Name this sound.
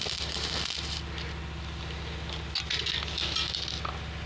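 thermite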